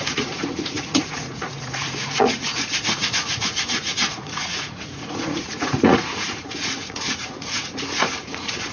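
Hands rubbing and lathering shampoo into a wet dog's coat: quiet, quick, repeated rubbing strokes, with two brief louder sounds about two and five and a half seconds in.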